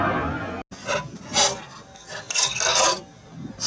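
A steady noisy rush fades and cuts off about a second in. Then come a few short rasping rubs and rustles: handling noise from a hunter's clothing and rifle close to the microphone.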